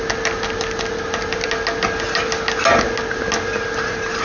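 Wire whisk stirring pudding in a stainless steel pot, its wires clicking lightly and irregularly against the pot, with one louder knock about three seconds in.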